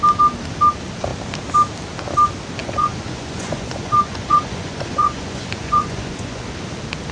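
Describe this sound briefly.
FinePower SR245 mobile phone keypad beeps as its buttons are pressed to scroll through the ringtone menu. There are about sixteen short beeps, all at the same pitch and irregularly spaced.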